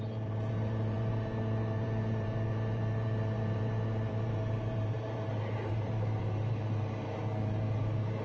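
Piaggio Ape 50's small two-stroke single-cylinder engine running steadily at cruising speed, heard from inside its cab as a constant low drone.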